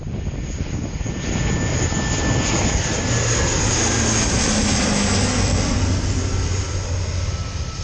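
Lockheed C-130 Hercules four-engine turboprop making a low fly-past. The engine and propeller noise builds, is loudest about halfway through, then eases as it passes, with a high whine that slowly drops in pitch.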